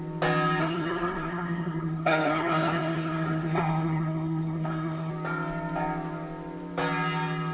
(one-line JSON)
{"title": "poffabro - dietro al campanile mezzogiorno", "date": "2010-10-17 12:00:00", "description": "campane di poffabro con la pioggia a ottobre (ROMANSOUND) edirol", "latitude": "46.22", "longitude": "12.71", "altitude": "524", "timezone": "Europe/Rome"}